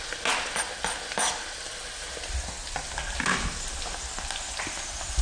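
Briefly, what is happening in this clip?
Hot olive oil and cocoa butter bubbling and sizzling gently in a stainless steel pot as fresh calendula petals are added.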